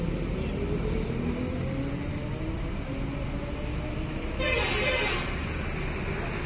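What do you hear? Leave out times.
Mercedes-Benz OH-1626 coach's diesel engine running as the bus pulls slowly away, its pitch rising as it gathers speed.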